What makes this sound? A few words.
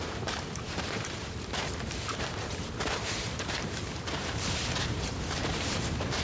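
footsteps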